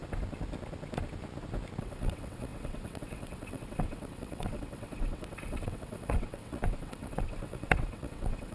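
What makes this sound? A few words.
footsteps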